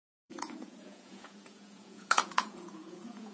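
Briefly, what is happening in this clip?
Scattered sharp taps and clicks as pieces of crisp food are handled and set down on a tabletop, over a steady low hum.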